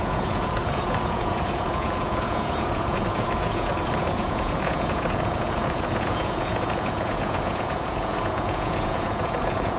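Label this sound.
train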